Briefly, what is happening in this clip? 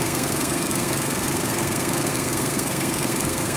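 Gold dredge's engine running steadily, with water rushing over the sluice mat.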